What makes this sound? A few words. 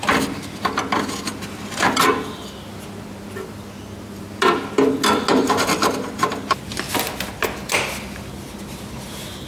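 tractor parts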